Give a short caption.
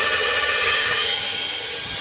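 Metal-cutting cold saw cutting through a piece of angle iron.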